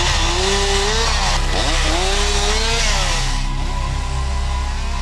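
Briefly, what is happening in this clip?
Petrol chainsaw cutting through a log, its engine revving up and down under load, with two brief dips as the cut eases.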